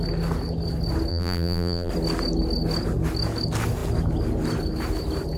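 A cricket chirping in a high, steady trill broken by short pauses, over soft footsteps on grass.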